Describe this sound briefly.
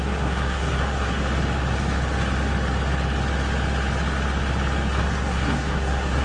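Kioti tractor's diesel engine running steadily while working a dirt road with a rear implement.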